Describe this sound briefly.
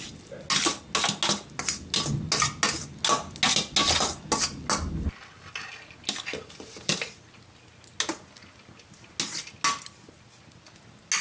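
Metal spoons scraping and clinking against metal cooking pots, a bowl and a colander in irregular clatters.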